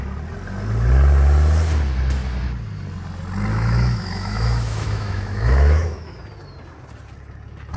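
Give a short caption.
Nissan Patrol 4WD's engine revving in repeated bursts as it crawls over boulders, its pitch rising and falling with each push.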